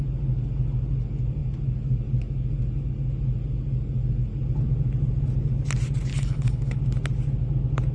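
Steady low rumble of a car's engine and road noise, heard from inside the cabin, with a brief cluster of clicks about six seconds in.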